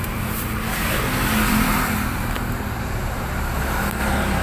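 Steady low mechanical hum over a faint background hiss, with one sharp click about four seconds in.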